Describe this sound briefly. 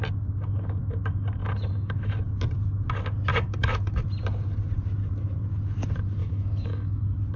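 Clicks, knocks and rattles of hands working a plastic electrical box on a galvanized sheet-metal panel.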